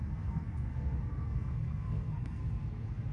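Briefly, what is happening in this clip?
Passenger train running at speed, a steady low rumble of wheels on rail heard from inside a stainless-steel economy carriage near the vestibule door.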